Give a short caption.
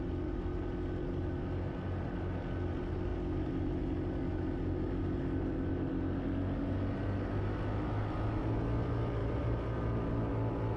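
Paramotor engine and propeller running steadily.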